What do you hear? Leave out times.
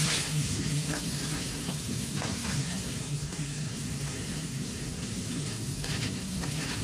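Burger patties sizzling on a grill, with a few short clicks, over a steady low hum.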